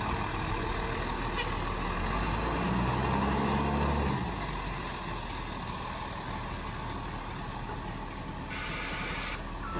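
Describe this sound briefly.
Fire engine's diesel engine running as it drives up the road, growing louder as it comes alongside and pulls to a stop.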